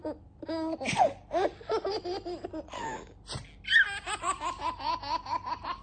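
A baby laughing in bursts, then a long run of quick laughs, about five a second, through the second half.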